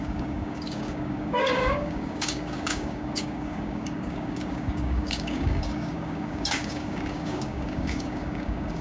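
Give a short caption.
Pani puri being eaten at speed: crisp hollow puri shells cracked open with the fingers and filled from small steel bowls, with scattered clicks and crunches and wet squishy chewing, over a steady low hum.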